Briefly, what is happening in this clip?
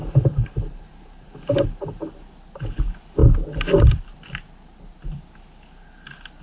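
Fire axe chopping branch stubs off a frozen spruce log.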